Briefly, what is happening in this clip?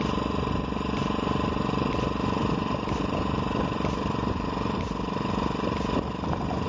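Small engine of a motorized bicycle running steadily at cruising speed, with strong wind buffeting the microphone.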